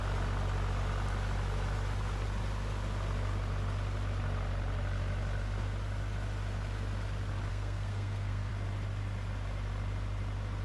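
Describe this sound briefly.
Tractor engine running steadily under load while ploughing a rice paddy.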